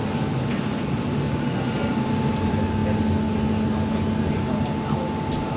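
Steady machine hum of a kitchen fan or blower, with a few light metal clinks from the steel skewers and hooks against the drum oven.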